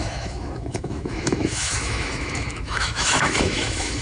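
Pages of a picture book being turned by hand: faint paper rustling and sliding, with one brief soft knock about three seconds in.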